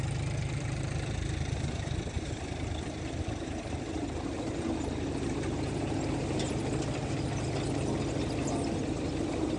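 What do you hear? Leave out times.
John Deere 5105 tractor's diesel engine running steadily under load, pulling a potato harvester.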